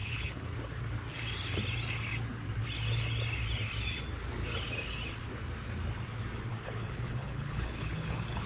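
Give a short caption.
Steady low hum of a boat engine running.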